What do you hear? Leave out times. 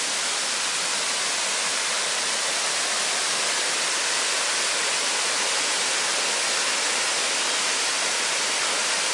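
Kuang Si waterfall's tiered cascades: a steady rush of water spilling over rock ledges, growing slowly louder as the falls come closer.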